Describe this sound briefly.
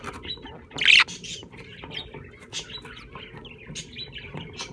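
Budgerigars chirping and chattering softly.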